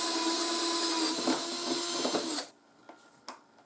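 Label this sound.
power drill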